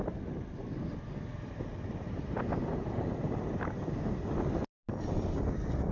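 Steady low rumble of passing vehicles mixed with wind buffeting the microphone; the sound cuts out completely for a moment about four and a half seconds in.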